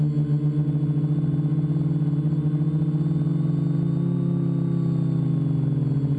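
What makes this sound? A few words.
drone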